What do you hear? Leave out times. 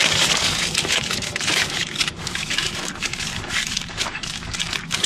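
Heavy-duty aluminum foil crinkling with quick, irregular crackles as it is folded and crimped tightly around the ends of a banana parcel.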